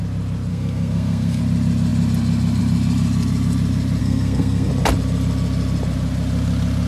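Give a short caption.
Audi R8's 5.2-litre V10 idling steadily.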